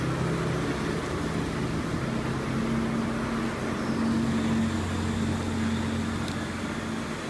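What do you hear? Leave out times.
Low, steady mechanical hum of a running engine, with a few held low tones that come and go.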